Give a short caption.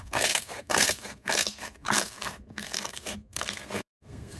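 Slime squeezed and pressed by hand: a quick run of sticky popping and crackling squishes.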